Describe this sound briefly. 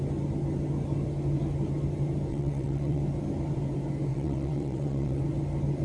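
Steady low hum of a stopped car's idling engine and cabin, heard from inside the car.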